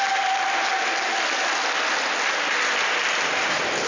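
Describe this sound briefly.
Spectators clapping: steady applause.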